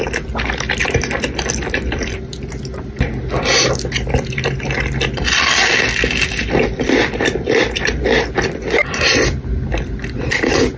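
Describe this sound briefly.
Close-miked eating sounds: wet chewing and slurping of creamy noodles, with irregular clicks of a fork against a bowl.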